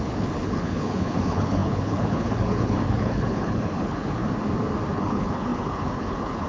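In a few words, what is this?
tram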